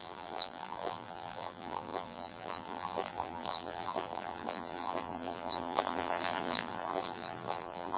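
Footsteps of a person walking at a steady pace on pavement, about two steps a second, over a steady high chorus of night insects.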